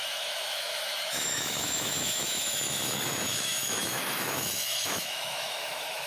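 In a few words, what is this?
miter saw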